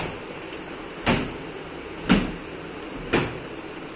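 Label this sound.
knock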